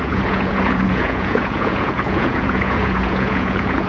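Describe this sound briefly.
A boat's engine running steadily as the vessel moves under way. It is heard through a heavily worn Super 8 magnetic soundtrack, with a constant hiss and crackle over it.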